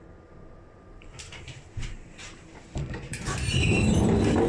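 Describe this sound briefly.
End doors between two railway passenger coaches being opened and passed through: a few latch clicks.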